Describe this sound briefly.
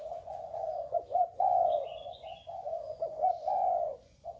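Spotted doves cooing in the 'thúc' rousing style, one low coo phrase after another with only short breaks between them. Faint high chirps come through now and then.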